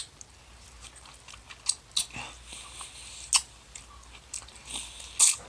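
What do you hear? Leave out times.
Close-up mouth sounds of eating a ripe mango: wet sucking, lip smacks and chewing on the soft, stringy flesh. These come as scattered sharp clicks and short slurps, with quiet between them.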